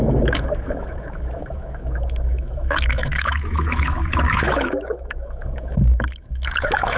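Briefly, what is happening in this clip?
Action camera in its waterproof housing plunging in and out of choppy sea water: muffled sloshing and repeated splashes over a steady low rumble.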